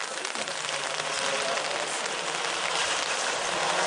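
Rally car engine approaching, a faint hum that grows louder towards the end, over a steady hiss.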